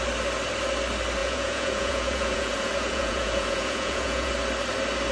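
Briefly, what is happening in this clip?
Stainless-steel electric kettle with water at the boil: a steady rushing hiss of boiling water.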